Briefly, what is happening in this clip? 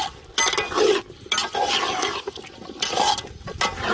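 A long steel ladle stirs and turns chopped potatoes, carrots and green peas frying in oil in a large aluminium pot, scraping and clinking against the pot with each stroke.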